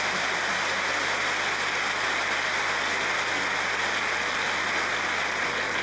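Large theatre audience applauding steadily, many hands clapping at once, beginning to die down near the end.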